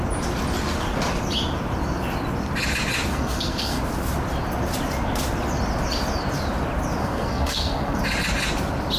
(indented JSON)
{
  "title": "Ln., Sec., Longmi Rd., Bali Dist., New Taipei City - Morning in the river",
  "date": "2012-04-09 06:11:00",
  "description": "Morning in the river, Birds singing, Traffic Sound\nBinaural recordings, Sony PCM D50 +Soundman OKM II",
  "latitude": "25.14",
  "longitude": "121.45",
  "altitude": "3",
  "timezone": "Asia/Taipei"
}